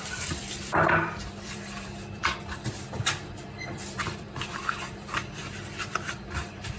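Wooden rolling pin knocking against hard surfaces: a knock at the start, a sharp double knock about a second in, and another about two and a half seconds in. Light taps and rustles of a sheet of puff pastry being handled follow, over a steady low hum.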